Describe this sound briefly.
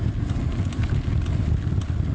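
Bicycle rolling along a gravel and dirt path: a steady low rumble of tyres and wind on the microphone, with scattered small clicks from the gravel and the bike.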